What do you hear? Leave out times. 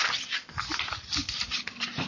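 Paper pages of a hardcover book being turned and brushed by hand: a run of short papery swishes and rustles, one after another.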